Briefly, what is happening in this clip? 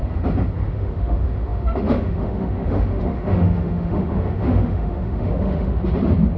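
Sotetsu 20000 series electric train running along the line, heard from the driver's cab.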